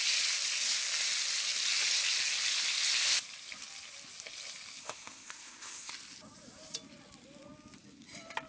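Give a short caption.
Aar catfish steaks sizzling as they fry in a little oil in a metal karai, with a spatula stirring and turning them.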